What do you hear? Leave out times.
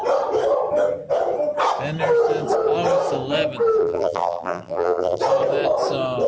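Many shelter dogs barking and calling on and on in the kennel block.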